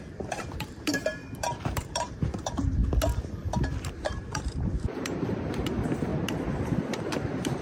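Trekking poles tapping on rock and boots on stony ground: an irregular run of sharp clicks, some with a brief metallic ring.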